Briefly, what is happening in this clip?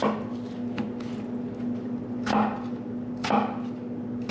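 Chef's knife chopping an apple on a wooden butcher-block board.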